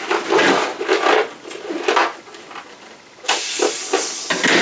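Rubbery rustling and rubbing of a latex Batman cowl being handled as the inflated balloon inside it is worked loose. About three and a half seconds in comes a hiss of air rushing out of the balloon as it is let down, ending in a sharp snap near the end.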